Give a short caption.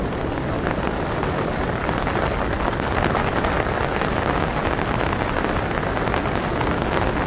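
Steady rain falling on a canvas lavvu tent.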